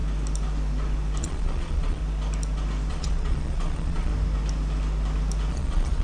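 Steady low hum with faint, irregular clicks of a computer mouse, about one a second.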